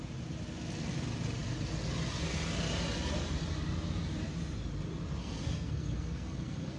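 Car engine and road noise heard from inside the cabin as the car pulls away in first gear through slow traffic, growing louder for a couple of seconds near the middle.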